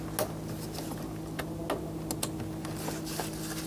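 Small plastic clicks and taps as a wiring-harness connector is handled and worked onto an airbag clock spring: one sharp click just under half a second in, then a few lighter clicks around two seconds in. A faint steady low hum lies under it.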